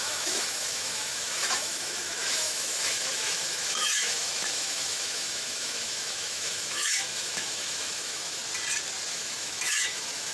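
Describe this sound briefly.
Steady frying sizzle on a hot iron tawa, with a few single sharp clicks of a steel spatula against the pan.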